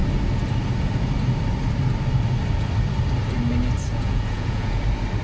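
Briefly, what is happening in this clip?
Honda Civic driving, heard from inside the cabin: a steady low engine and road rumble.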